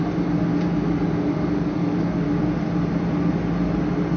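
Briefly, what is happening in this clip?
Steady cabin drone of a Boeing 777-300 taxiing after landing: engine and air-conditioning noise, a constant hum with two steady low tones.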